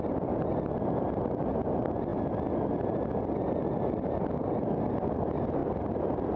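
Wind rushing over the microphone of a camera riding on a moving bicycle: a steady, low rush with no let-up.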